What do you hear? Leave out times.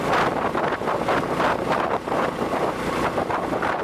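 Swamp Runner longtail mud motor running steadily, driving the freighter canoe at speed, with wind buffeting the microphone.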